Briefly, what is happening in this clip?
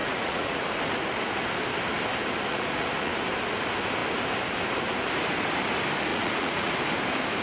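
The Iguaçu Falls' great volume of water pouring over the cliffs and churning below: a steady, even rush with no breaks.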